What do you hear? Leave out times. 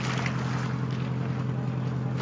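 Small sailing yacht motoring under its auxiliary engine with sails down: a steady low engine hum that grows louder as the boat comes closer, with a few short sharp sounds over it.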